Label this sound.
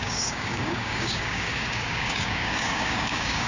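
ambient noise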